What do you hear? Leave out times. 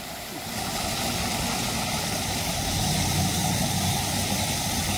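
Many water jets of an outdoor fountain spraying and splashing into the basin, a steady hiss over a low engine-like rumble.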